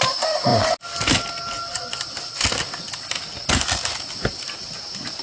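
A few short sharp knocks and clicks, the loudest a little under four seconds in, over a steady high insect drone.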